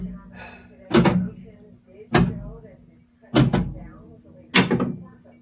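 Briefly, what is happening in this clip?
Pinball machine solenoid coils firing one at a time in a Gottlieb System 80 MPU coil test.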